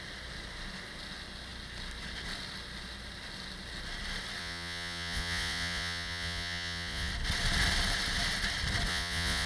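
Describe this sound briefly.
Motorcycle engine running under way, mixed with rushing wind noise on the microphone.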